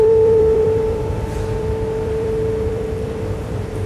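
A grand piano's final note, struck just before and held with the pedal, rings as a single pure tone and dies away slowly at the end of the piece.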